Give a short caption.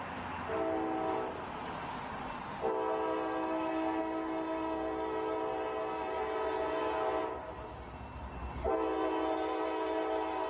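CSX freight locomotive's multi-chime air horn sounding a series of long and short blasts at a grade crossing, over the low rumble of the diesel locomotives. The last few blasts are the loudest as the lead unit passes close.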